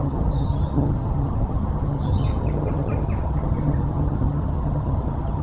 Dorridge, West Midlands, UK - Garden 4
3 minute recording of my back garden recorded on a Yamaha Pocketrak